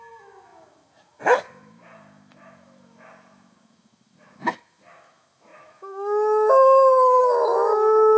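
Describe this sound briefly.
Mexican gray wolf howling.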